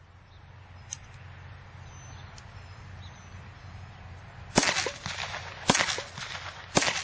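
Licensed Colt M1911 Government replica blank-firing pistol shooting 9mm PA blanks: three sharp shots about a second apart, starting about four and a half seconds in, each with a short echo.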